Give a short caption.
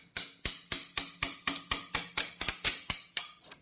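Metallic clicking and knocking from work on a box of sealed lead-acid batteries.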